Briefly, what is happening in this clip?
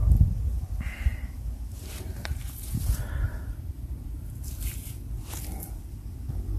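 Gloved hand digging and scraping through loose ash and cinder soil, with scattered crumbly scrapes and a few sharp clicks.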